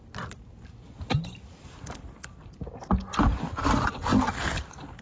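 Close-up eating and handling sounds: chewing and small scattered clicks, with a denser burst of rustling and knocks about three seconds in that lasts under two seconds.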